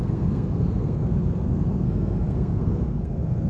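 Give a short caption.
Steady cabin roar of an Airbus A330-300 airliner in cruise flight, engine and airflow noise heard inside the cabin.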